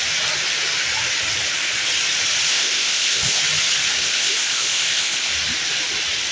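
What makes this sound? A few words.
hiss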